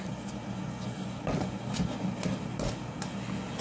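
A few soft, short knocks and clicks as a sealed clear plant container is picked up and handled, over a faint steady low hum.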